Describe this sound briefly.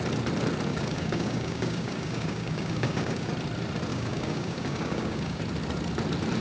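Engine of a large-scale radio-controlled Spitfire model running steadily at low power as the model taxis on grass, propeller turning.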